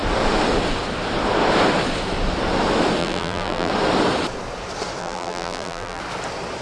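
Wind rushing over the microphone in surging gusts. About four and a half seconds in it drops suddenly to a quieter, steady wind hiss, with faint crunching footsteps in snow near the end.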